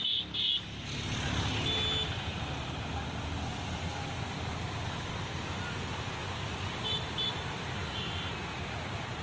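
Water pouring down the stepped overflow weir of a brimming lake: a steady rushing noise. A few short high-pitched beeps cut in over it, two near the start, one about one and a half seconds in, and two more about six and a half seconds in.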